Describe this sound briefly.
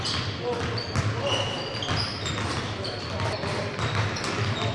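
Several basketballs dribbled and bouncing on a hardwood gym floor in a large, echoing gymnasium, with indistinct voices behind.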